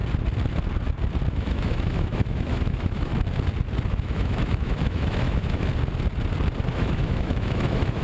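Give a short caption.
A Honda CB500X's 471 cc parallel-twin engine running at a steady cruise, mixed with a continuous low rumble of wind over the camera's microphone.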